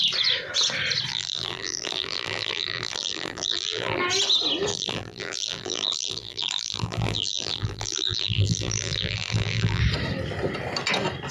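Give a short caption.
Many small birds chirping in a dense, continuous chorus.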